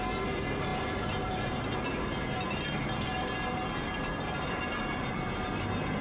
Bout du quai rive neuve, Marseille, France - laisser trainer partie1
pour cinq tuyaux de cuivre trouvés dans les rues
pour cinq marcheurs / traineurs jusqu’au tournis
cinq cercles tracés à la craie, sur ce damier en friche
pour un enregistreur numérique au centre des cercles
pour la semaine FESTIVAL à Marseille
avec par ordre de tuyau; r.g, v.h, v.c, a-l.s, e.v
May 2013